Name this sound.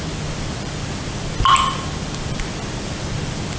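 water drip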